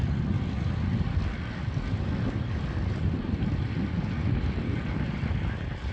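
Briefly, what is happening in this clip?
Wind rumble on the microphone and tyre noise from riding a road bike.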